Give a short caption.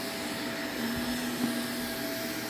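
Shark upright vacuum cleaner running steadily while it is pushed back and forth over a thick rug.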